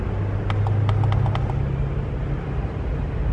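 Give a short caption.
Two quick runs of small clicks from the knob on an Aputure Nova P600c LED light's control panel being turned to step the colour-cycle speed setting, over a steady low hum.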